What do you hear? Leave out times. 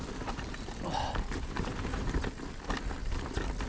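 E-mountain bike riding over a rough, stony trail: tyres crunching on loose ground and the bike rattling with many small knocks under a steady rumble.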